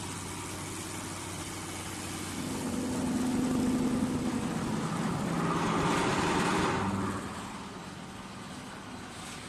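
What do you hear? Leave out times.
CNC wood lathe running, its motors humming under a steady hiss as the spinning wooden workpiece is turned and sanded by rotating abrasive brush heads.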